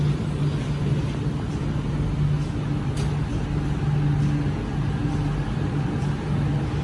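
MTR Kwun Tong Line Q-train pulling out of an underground station behind platform screen doors: a steady rumble of the moving train with a low hum that swells and fades.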